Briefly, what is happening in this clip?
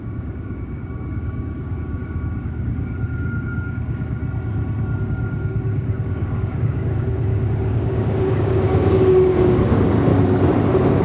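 Several heavy-haul diesel-electric locomotives on an iron ore train pass close by. Their engines run hard over the rumble of steel wheels on rail.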